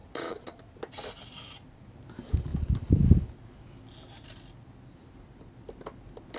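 Small servo in a 1/16-scale E-50 tank model's turret driving the gun barrel's elevation: three short whirring runs of about half a second each, with sharp clicks between them. A low rumbling thump about two seconds in is the loudest sound.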